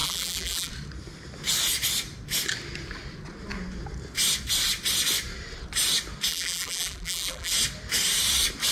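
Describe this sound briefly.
Aerosol spray paint can hissing as paint is sprayed onto a wall, in repeated bursts.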